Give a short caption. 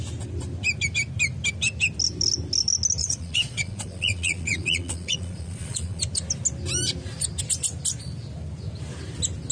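Male sunbird singing: bursts of rapid, very high-pitched chirps, thin trills and quick twitters, with short pauses between phrases. A faint steady low hum runs underneath.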